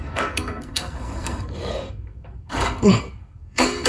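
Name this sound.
torque wrench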